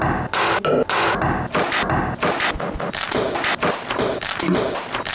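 A rapid, irregular run of knocks and thumps, about three or four a second, some overlapping.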